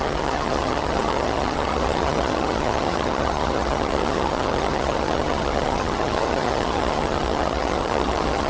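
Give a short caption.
The Eel River running over a shallow gravel riffle, a steady rushing burble of flowing water.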